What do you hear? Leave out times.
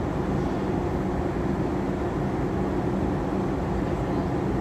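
Steady cabin noise of a Boeing 737-800 in flight: an even rush of airflow with a steady low hum from its CFM56-7B turbofan engines.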